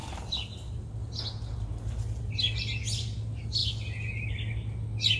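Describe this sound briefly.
Small birds chirping and calling over and over.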